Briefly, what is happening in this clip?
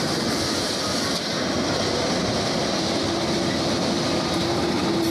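Carris heritage trams running on the street rails: a steady rumble and rattle of wheels on track.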